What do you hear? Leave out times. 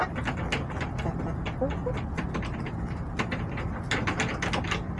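Backyard hens clucking softly in low murmurs, over irregular sharp taps and clicks of pecking close by.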